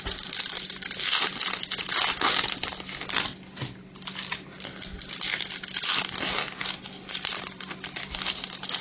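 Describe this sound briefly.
Foil-wrapped Topps Chrome trading-card packs being torn open and handled: irregular crinkling and ripping of the wrappers throughout. A faint steady low hum sits underneath.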